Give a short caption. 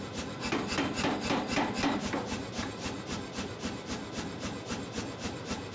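Power hammer forging a hot steel block.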